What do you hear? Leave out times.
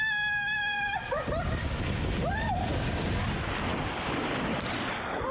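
A person sliding fast down an enclosed high-speed water body slide, water rushing and spraying around the body in the tube.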